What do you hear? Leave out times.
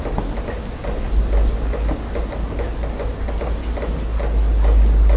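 A cat digging and pawing at a satin cloth: faint rustling and scratching with many small ticks.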